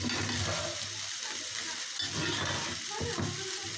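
Metal spatula stirring fried rice in a steel pan over the heat, with a light steady sizzle under it and a few sharp scrapes and clacks of the spatula against the pan, the loudest about two seconds in. The sugar just sprinkled on is being mixed into the rice.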